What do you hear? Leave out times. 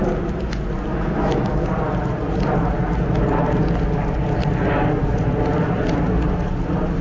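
Rain falling with scattered drop ticks.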